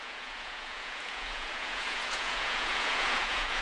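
A steady hiss of noise that grows gradually louder.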